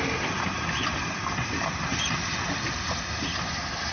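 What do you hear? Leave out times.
Steam-hauled passenger train rolling slowly past.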